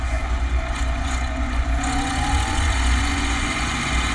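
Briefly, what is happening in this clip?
Renault 120.14 tractor's diesel engine running under way, heard close to the engine.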